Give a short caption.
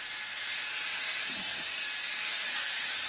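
Zedar cordless handheld vacuum cleaner running at speed: a steady hissing rush of air with a high motor whine.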